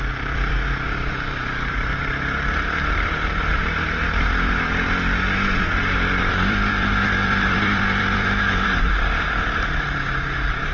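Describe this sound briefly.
Off-road vehicle engine running as it is ridden over sand dunes, its pitch rising and falling with the throttle, under heavy wind rumble on the microphone.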